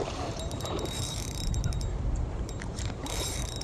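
Fishing reel being cranked to retrieve a cast lure: the reel's gears whir with many quick, irregular clicks.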